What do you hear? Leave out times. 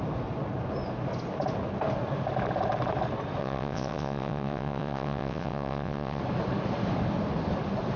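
Steady wind rumble on the microphone and tyre and road noise from a bicycle rolling along.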